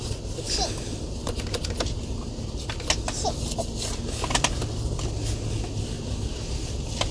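A wipe rubbing and pressing over a car's leather steering wheel and its plastic control buttons, making scattered light clicks and rustles, over a low steady hum inside the car cabin.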